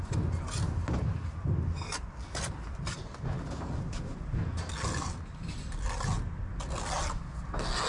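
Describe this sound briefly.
Bricklayers' hand tools scraping and rubbing along fresh mortar joints in a brick wall, in repeated short strokes.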